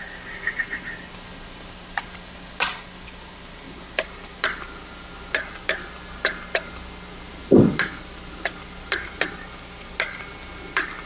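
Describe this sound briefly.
A stylus tapping on a pen tablet while writing by hand.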